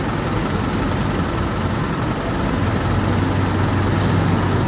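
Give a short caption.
Steady street traffic noise with vehicle engines running.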